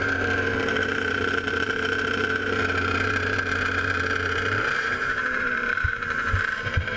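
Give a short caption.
Two-stroke snowmobile engines running, the nearest a 1977 Polaris TX-L, with a steady high whine over them.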